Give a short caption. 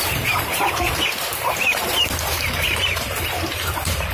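A flock of ducklings peeping in many short, high calls, with a hen clucking among them.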